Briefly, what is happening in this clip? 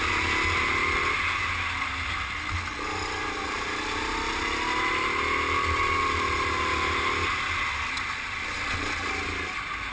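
Rental go-kart engine running hard under throttle.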